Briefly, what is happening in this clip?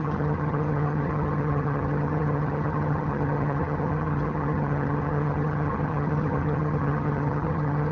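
Steady in-flight cabin noise of an Airbus A319: the drone of the jet engines and rushing airflow.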